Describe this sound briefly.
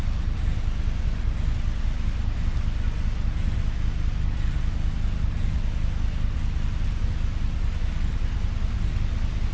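Steady low rumble with a fainter hiss above it, unchanging throughout, with no distinct events.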